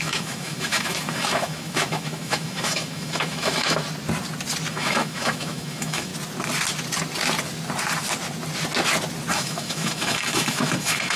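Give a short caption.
Old magazine pages and paper clippings being handled and turned over: faint, irregular rustling with short crackles of paper throughout.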